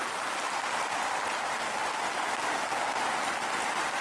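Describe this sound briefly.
Steady rushing hiss of a shallow stream running over stones and small riffles, with rain falling.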